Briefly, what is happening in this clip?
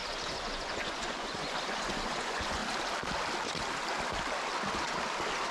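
Shallow stream running over stones, a steady rush of water.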